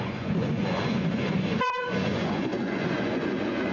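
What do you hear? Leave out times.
Diesel freight train's horn sounded as it nears the level crossing.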